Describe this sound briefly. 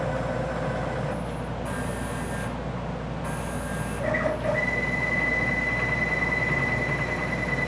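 Stepper motors on a DIY CNC router driving the gantry through a run of moves: a steady high whine over a rumble.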